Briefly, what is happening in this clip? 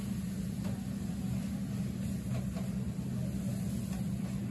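Steady low mechanical hum of kitchen machinery.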